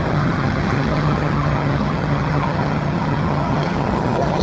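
Steady low rumble of distant engines: heavy earthmoving equipment and road traffic.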